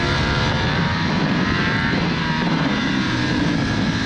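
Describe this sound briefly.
Ducati Panigale V4 sport bike's V4 engine, heard from onboard, revving hard and rising and falling in pitch over and over as the rider accelerates out of bends and rolls off for the next, with a few brief drops in level where the throttle closes.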